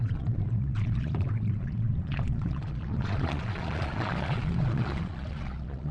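Lake water splashing and sloshing against a sit-in kayak as a swimmer heaves himself onto its bow and tips it onto its side. A few light splashes early on, then a heavier rush of splashing from about three seconds in, loudest near the end, as the cockpit starts to fill with water.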